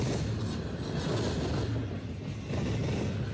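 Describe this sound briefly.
Double-stack intermodal well cars of a freight train rolling past close by: a loud, continuous rumble of steel wheels on rail.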